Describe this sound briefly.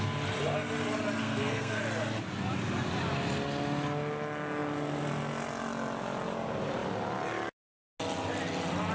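A field of enduro race cars, old street sedans, lapping a paved oval. Several engines run at once, rising and falling in pitch as the cars pass.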